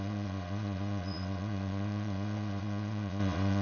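Steady electrical hum with a ladder of overtones, getting a little louder near the end.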